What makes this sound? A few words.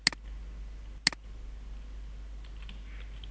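computer mouse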